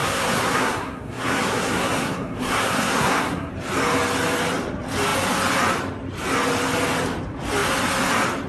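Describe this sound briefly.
UV flatbed printer printing on acrylic sheets.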